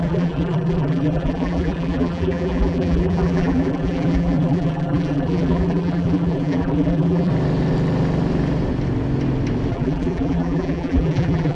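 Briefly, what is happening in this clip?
Small-block V8 of a vintage late model dirt racer, a 355, running hard under racing load and heard close up from an onboard mount beside the engine. Its pitch rises and falls as the driver gets on and off the throttle through the corners.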